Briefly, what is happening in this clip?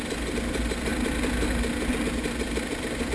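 KTM 300 XC's two-stroke single-cylinder engine running at low, steady revs while the bike rolls along a dirt trail, with a low rumble underneath.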